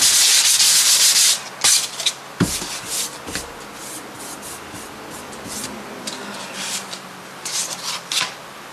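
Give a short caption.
Hand sanding a flat metal book-press plate with sandpaper.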